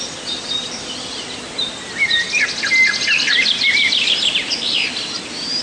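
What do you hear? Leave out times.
Small birds singing.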